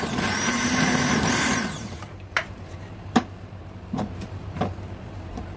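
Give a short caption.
Philips HR7520 food processor: scattered plastic clicks and knocks as its parts are handled.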